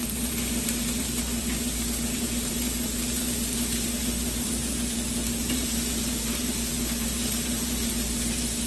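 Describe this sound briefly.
Sirloin steak strips sizzling steadily on a hot, oiled Blackstone electric griddle, growing slightly louder, with a steady low hum underneath.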